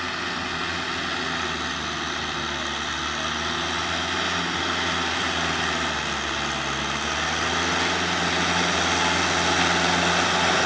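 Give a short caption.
Kubota L5018 tractor's diesel engine running steadily as it pulls a rotary tiller through paddy soil.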